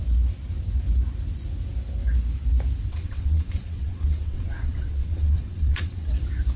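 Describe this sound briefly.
Steady, high-pitched chorus of insects trilling without a break, over a low rumble.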